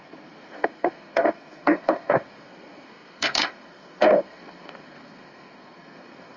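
A lid being taken off a container: a quick run of about ten light clicks and knocks over some three seconds, the last two the loudest.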